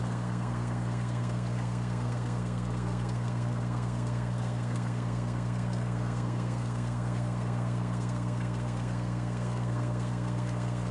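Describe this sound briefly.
Aquarium wet/dry filter running: water trickling steadily over a constant low hum.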